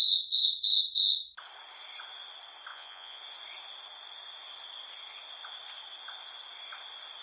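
Crickets chirping in a regular rhythm, about three high chirps a second. About one and a half seconds in this changes to a continuous high trill holding several steady pitches over a faint hiss.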